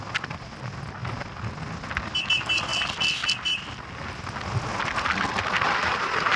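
Wind rush and road noise on a moving motorcycle with the engine running underneath. About two seconds in comes a brief run of rapid, high-pitched beeps, about a second and a half long.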